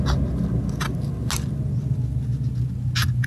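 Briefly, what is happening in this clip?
Turtle eggshell being cracked and peeled away by fingers: small crunching and clicking snaps.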